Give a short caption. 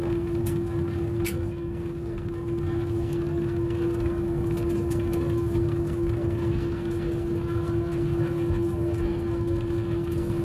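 Cabin noise of an Airbus A319 taxiing after landing: a steady low rumble with a constant droning hum, and a few faint clicks.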